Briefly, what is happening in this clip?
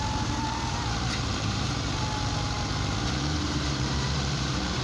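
Diesel engines of two Belarus tractors running steadily under load as they pull a trolley loaded with sugarcane through mud.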